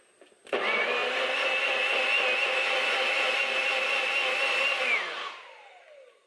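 NutriBullet personal blender motor starting abruptly about half a second in and running at a steady high whine for about four and a half seconds while blending a banana, oatmeal and egg-white batter, then switched off, its whine falling in pitch as the blade spins down.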